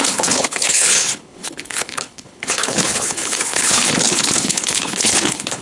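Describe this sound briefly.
Plastic wrapping and snack bags crinkling as they are handled and pulled out of a felt Christmas stocking, in bursts with brief pauses.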